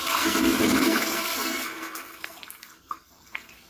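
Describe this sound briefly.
American Standard toilet flushing with the handle held down and the water supply shut off, so the tank drains completely without refilling.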